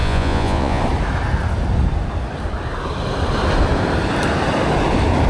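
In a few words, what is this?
waves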